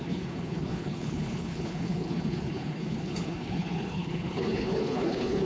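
Steady low rumble of an underground metro station platform, growing louder about two-thirds of the way through.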